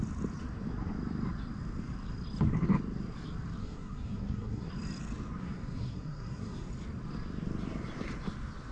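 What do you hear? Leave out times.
Domestic cat purring, a steady low rumble.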